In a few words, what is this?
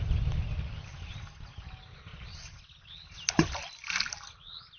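splash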